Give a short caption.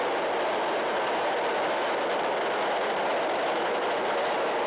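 Passenger train passing close by at speed.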